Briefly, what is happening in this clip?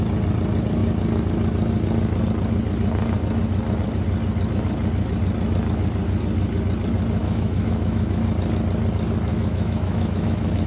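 Spartan Executive's Pratt & Whitney R-985 Wasp Junior nine-cylinder radial engine idling steadily, propeller turning.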